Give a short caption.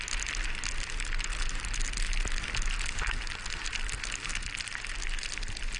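Snowboard sliding downhill over snow: a steady hiss of the base and edges on the snow.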